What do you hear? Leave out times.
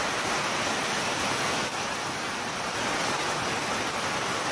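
Typhoon wind and torrential rain.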